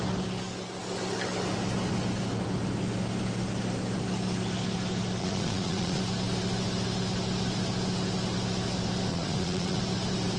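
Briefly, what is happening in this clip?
Combine harvester running steadily with its unloading auger engaged while it unloads soybeans: a loud, even engine drone with a low hum.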